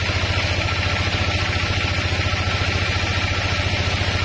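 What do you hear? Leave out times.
Band sawmill's engine running steadily at idle with a low, even hum, while the saw stands between cuts.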